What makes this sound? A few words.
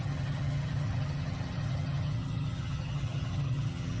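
motorcycle engine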